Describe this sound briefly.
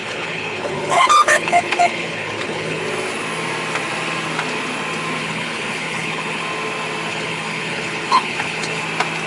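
John Deere 8335 tractor heard from inside the cab while working a field: a steady engine drone, broken by a few short sharp clicks and knocks.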